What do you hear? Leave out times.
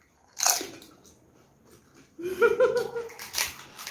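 Crisp, hollow fried panipuri (fuchka) shells cracking and being bitten into, with crunching and chewing.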